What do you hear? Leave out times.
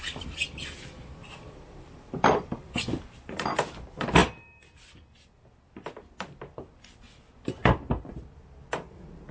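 Tyre levers knocking and clattering against the cast alloy rear wheel rim of a Yamaha TDM 850 as a motorcycle tyre is levered off and a new one fitted by hand.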